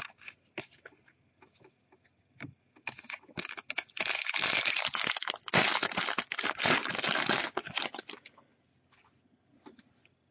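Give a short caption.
A foil-wrapped Panini Elite basketball card pack is torn open by hand.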